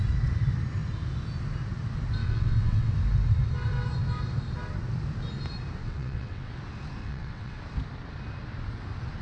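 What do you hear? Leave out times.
City street traffic of cars and motorbikes: a steady rumble of engines and tyres with vehicle horns tooting.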